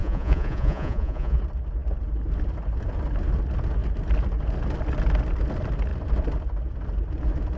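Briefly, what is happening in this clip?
Vehicle driving on a dirt and gravel road, picked up from inside the cab by a dash cam: a steady, loud low rumble of engine and tyres over the rough surface.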